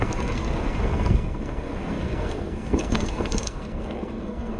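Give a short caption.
Mountain bike rolling over a dirt forest trail: tyre and wind noise on the bike-mounted camera, with frequent knocks and rattles as the bike goes over bumps.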